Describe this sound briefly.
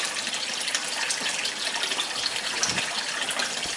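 A stream of water pouring from an outlet into a turtle pond, a steady splashing with no change.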